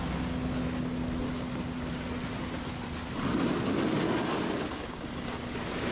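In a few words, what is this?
snowmobile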